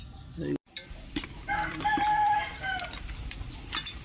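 A rooster crows once, a single held call about one and a half seconds in that dips at its end. Light clicks and taps come from the fish being handled on a steel plate.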